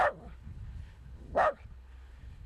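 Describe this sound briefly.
West Highland White Terrier barking: about six sharp, loud barks at uneven intervals, two of them close together.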